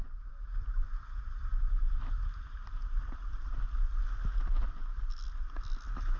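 Wind buffeting the microphone in a constant fluctuating low rumble, over a steady wash of small waves lapping against the rocks.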